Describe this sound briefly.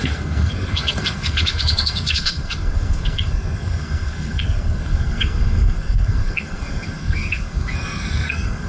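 Birds chirping.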